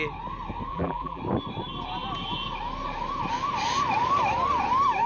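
Ambulance siren yelping, its pitch sweeping up and down about twice a second and growing louder as the ambulance approaches and passes close by. Two sharp knocks come about a second in.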